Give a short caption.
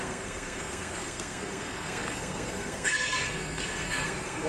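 Paper dona (bowl) making machine running, its press die repeatedly coming down to punch and form silver-laminated paper bowls with a steady mechanical clatter.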